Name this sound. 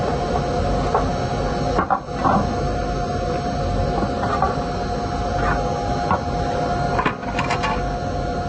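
screwdriver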